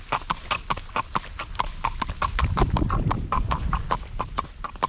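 A horse's hooves clip-clopping at a walk on an asphalt road: an even run of sharp knocks, about six a second.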